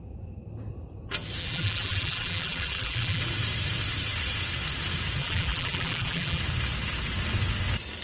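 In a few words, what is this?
frying ham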